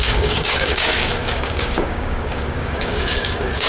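Foil wrapper of a trading-card pack crinkling and tearing as it is ripped open by hand, in a few short bursts in the first second and again near the end.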